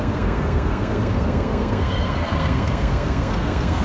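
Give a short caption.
Road traffic at a city intersection: cars driving past, a steady low rumble of engines and tyres.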